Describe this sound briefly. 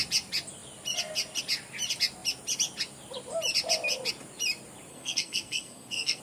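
Small birds chirping and twittering in quick high notes throughout.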